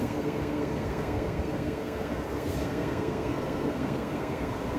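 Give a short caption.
Passenger train running along the track, heard from an open coach doorway: a steady rumble and rattle of wheels on rail.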